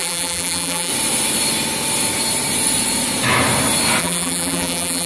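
Meltblown nonwoven fabric line running on a trial run: a steady hum and hiss of running machinery, with a brief louder rush of noise about three and a half seconds in.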